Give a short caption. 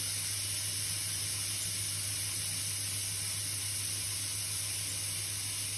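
Pressure cooker whistling: a long, steady, high hiss of steam venting through the weight on the lid as the cooker reaches pressure.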